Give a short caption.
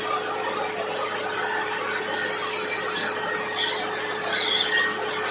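Borewell drilling rig running steadily: a constant machine hum under even mechanical noise.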